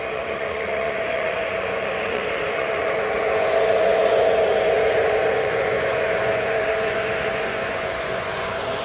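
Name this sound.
model train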